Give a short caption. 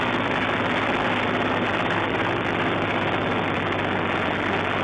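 Zetor 3511 tractor's three-cylinder diesel engine running steadily as the tractor drives along, heard loud and close from the driver's seat.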